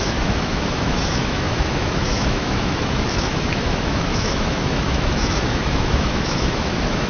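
Steady hiss of background noise, with a short high-pitched pulse about once a second.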